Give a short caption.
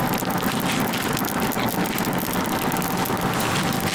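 Fire crackling and popping in a metal barrel, with a steady hum underneath.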